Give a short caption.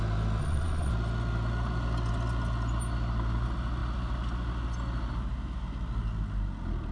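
Diesel engines of a small crawler bulldozer and dump trucks running steadily. The engine note drops and rises again a few times as the machines work.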